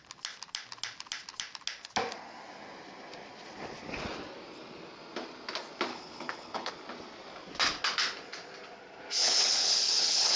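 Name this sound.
welding torch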